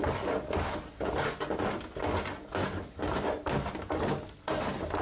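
Raw chicken wings coated in spices and mustard being tossed and rubbed by gloved hands in a metal roasting tray, a rhythm of short handling strokes about twice a second.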